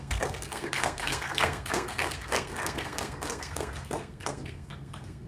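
Light applause from a small audience, individual claps heard separately, thinning out and stopping about four and a half seconds in.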